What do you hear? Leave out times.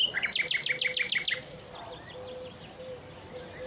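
Common nightingale singing.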